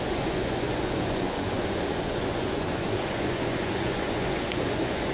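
Shallow creek water rushing steadily around wading boots and over a rocky bed, a constant wash with no distinct events.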